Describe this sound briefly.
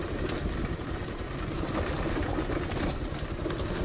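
Motorcycle engine running at low speed on a rough, stony dirt track, with scattered clicks and knocks as the bike jolts over loose stones.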